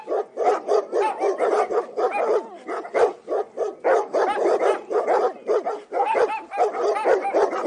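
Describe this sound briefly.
A pack of dogs barking angrily, with many barks overlapping in a dense, continuous volley and only a few brief lulls.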